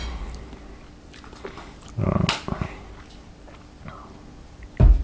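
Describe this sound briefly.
A few separate clatters and knocks of tableware: a metal spoon and fork against a ceramic plate, and a plastic mustard tub's lid being pressed shut and the tub set down on the table.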